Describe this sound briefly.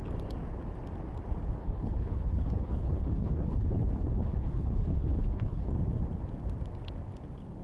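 Wind rushing over a GoPro camera riding a high-altitude balloon in flight.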